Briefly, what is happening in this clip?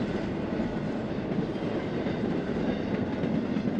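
Intermodal freight cars rolling past at speed: a steady rolling rumble with scattered clicks of wheels over the rails.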